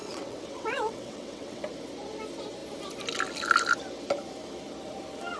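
Liquid poured into a cut-glass tumbler, with a cluster of sharp clinks and splashes about three to three and a half seconds in. Faint voices run underneath, and a short warbling call comes about half a second in.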